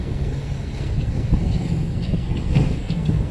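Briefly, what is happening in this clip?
Boat engines running steadily as boats cross rough water, over a constant wash of waves on the rocks, with a few short sharp splashes or buffets.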